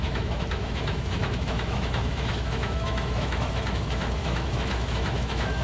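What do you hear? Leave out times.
Tractor-mounted combine harvester running while it cuts wheat: a steady low engine drone under a dense, even mechanical clatter.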